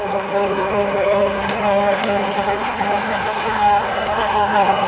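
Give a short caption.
A sound-equipped model of a PKP ET21 electric locomotive running past, its sound decoder playing a steady electric hum of several held tones that grows slowly louder. A few faint clicks come from the wheels on the track.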